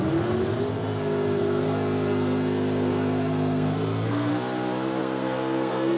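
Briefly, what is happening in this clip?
Outlaw 4x4 pulling truck's unlimited-cubic-inch engine running at full throttle as it drags a weight-transfer sled.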